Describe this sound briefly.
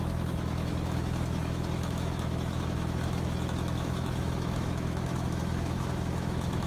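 Small tractor's engine running at a steady speed while driving, a constant low drone that holds the same pitch throughout.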